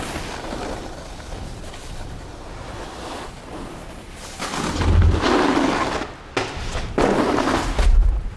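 Snowboard sliding and scraping over snow, getting louder in two rushes in the second half, with dull low thumps about five and eight seconds in.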